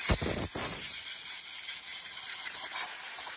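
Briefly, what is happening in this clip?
Compressed-air blow gun hissing steadily as it blows brake cleaner off a Kawasaki V-twin engine.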